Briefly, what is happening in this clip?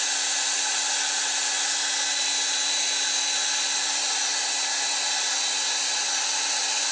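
Handheld hair dryer running steadily, blowing air to dry wet acrylic paint, with a steady motor hum under the rush of air.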